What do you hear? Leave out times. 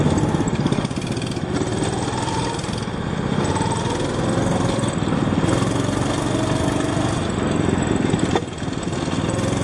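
Small go-kart engines running, revving up and easing off again and again as the karts accelerate out of the corners and pass by.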